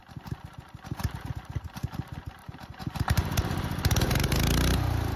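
A small petrol engine firing unevenly, then picking up speed about three seconds in and settling into steady running. A loud burst of hissing comes in about four seconds in and stops a second later.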